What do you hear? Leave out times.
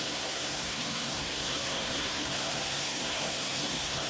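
Rendang spice paste with shallots and chillies frying in oil in a wok, a steady sizzling hiss.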